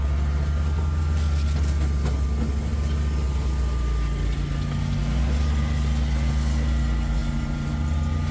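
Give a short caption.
Side-by-side UTV towing a Swisher rough-cut mower, engines running steadily as it drives through tall grass.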